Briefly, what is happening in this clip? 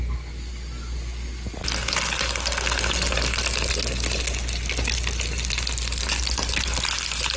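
Small whole fish deep-frying in hot oil in an aluminium pan, the oil sizzling and crackling steadily, with a couple of knocks from a metal skimmer against the pan.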